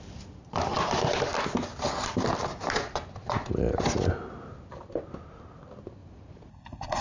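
Paper flour bag crinkling and rustling in irregular bursts as it is handled and a hand reaches inside it. The sound dies down about four and a half seconds in.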